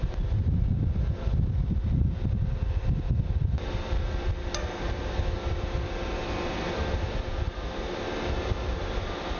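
Titanium forging line's roller conveyor and drive machinery running: a deep, loud steady rumble. About three and a half seconds in, a steady multi-tone motor hum joins it, with one sharp click a second later.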